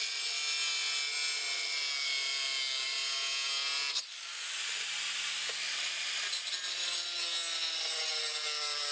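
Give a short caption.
Electric angle grinder with a cutting disc slicing through the thin plastic of a large water can. Its motor whine shifts in pitch as the disc bites and eases off, and breaks off briefly a couple of times.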